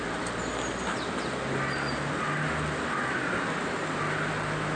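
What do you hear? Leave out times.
Crows cawing again and again, often two calls close together, with small birds giving short high chirps.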